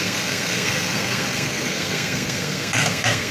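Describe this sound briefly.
Onion-and-flour sauce with chicken stock sizzling in a hot frying pan while a wooden spatula stirs it, binding the sauce; the hiss fades slowly.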